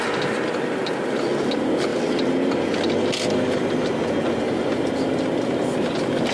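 Interior noise of an Audi A4 Avant TDI turbo-diesel driving slowly down a street: a steady engine and tyre rumble, with a few light ticks and one louder knock about halfway through.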